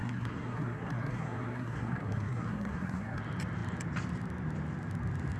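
Steady low hum of an engine running, as of a motor vehicle.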